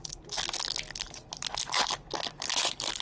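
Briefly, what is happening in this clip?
Foil wrapper of a 2017 Panini XR Football card pack being torn open by hand and crinkled.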